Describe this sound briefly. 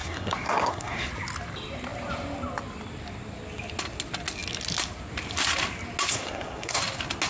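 Fresh green pea pods being split open by hand and the peas dropping into a stainless steel plate.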